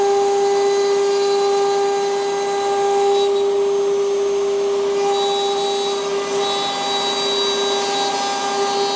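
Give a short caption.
Eight-spindle CNC wood carving router running, its spindles cutting into a wooden board: a steady high whine over the noise of the cutting.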